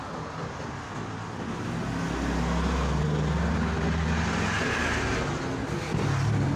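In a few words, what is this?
vehicle engine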